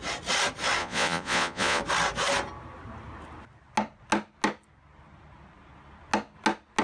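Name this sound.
hand saw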